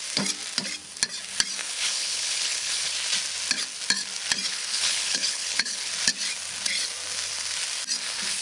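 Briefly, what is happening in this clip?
Egg fried rice with cabbage sizzling in lard in a wok as it is stir-fried, a metal ladle scraping and knocking against the wok. The sizzle is a steady hiss, broken by sharp irregular clacks of the ladle.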